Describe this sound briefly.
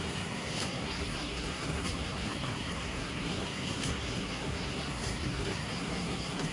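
Steady outdoor noise, mostly wind rumbling on the microphone, with a few faint clicks.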